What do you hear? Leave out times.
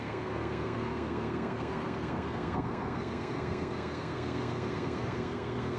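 Race kart engine heard from the driver's seat, running hard through a lap.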